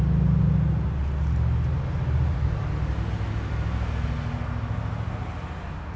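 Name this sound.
rumble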